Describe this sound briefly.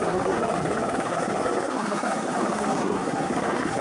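Sikorsky UH-60 Black Hawk helicopter hovering overhead, its rotors and twin turbine engines running steadily while it holds a steel chairlift tower slung beneath it on a line.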